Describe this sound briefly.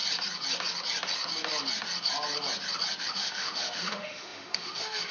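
A hand file rasping over the steel blade of a hand-forged tanto clamped in a vise: continuous rough-filing strokes.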